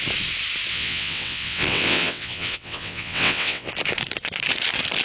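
Steady wind hiss on a phone's microphone. About one and a half seconds in, it gives way to dense crackling and rustling as the phone is picked up and handled, with fingers rubbing over the microphone.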